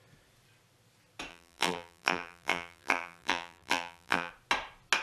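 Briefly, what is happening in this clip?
Hultafors axe hewing a block of green birch.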